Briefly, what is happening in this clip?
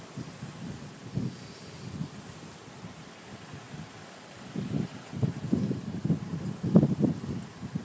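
Strong wind buffeting the microphone in uneven gusts.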